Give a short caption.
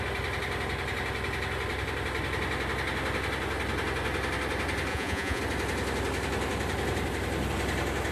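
Multicrop paddy-wheat thresher running steadily and loud, a dense rapid rattle over a steady low hum.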